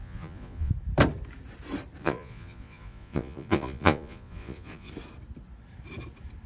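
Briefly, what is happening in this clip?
Pine 1x1 wooden strips being set down and knocked into place on a sheet-metal tabletop as they are laid out into a square frame. Several sharp wooden knocks and clacks at uneven intervals.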